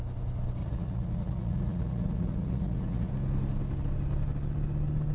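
Peterbilt 379 semi truck's diesel engine droning steadily in the cab while driving down the highway, its pitch rising a little in the second half. A faint high whine comes in about three seconds in.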